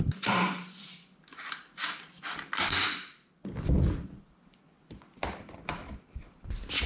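Handling noise as a metal oar shaft is fitted into a plastic oarlock on an inflatable boat: a string of clicks and rustling with a few knocks. The sharpest knock comes a little under three seconds in and a dull thunk just after it.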